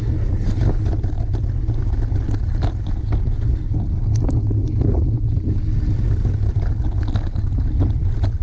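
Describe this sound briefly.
Mountain bike descending a dirt singletrack fast: a steady heavy wind rumble on the camera microphone, with the knobby tyre running over the dirt and frequent short clicks and rattles from the bike over bumps.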